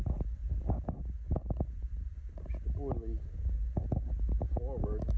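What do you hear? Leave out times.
Indistinct talking over a steady low wind rumble on the microphone, with short knocks and rustles of handling.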